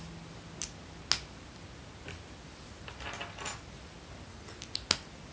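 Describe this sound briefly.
Plastic Lego bricks being handled and pressed together: a few faint clicks.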